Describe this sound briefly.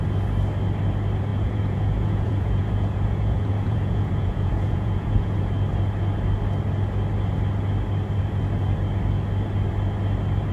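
Steady low hum with background hiss: room tone with electrical or machine hum.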